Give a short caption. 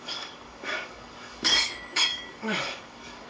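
Plate-loaded dumbbells' iron plates clinking with each overhead press: sharp metallic clinks with a short ring, coming irregularly.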